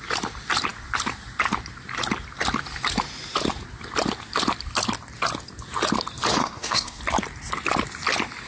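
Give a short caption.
Siberian husky lapping water from a collapsible bowl.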